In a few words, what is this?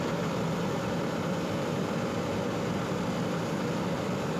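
backhoe engine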